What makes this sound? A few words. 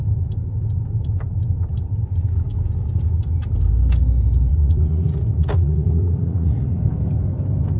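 van interior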